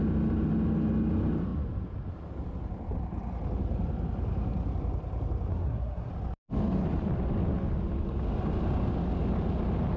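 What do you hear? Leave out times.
Mud Buddy Mini 23 hp surface-drive mud motor running with the boat under way, its pitch rising and falling as the throttle changes.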